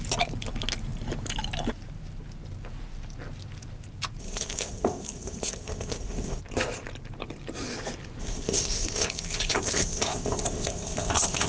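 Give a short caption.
A person biting and chewing a grilled giant octopus tentacle: many small wet clicks and crackles of chewing.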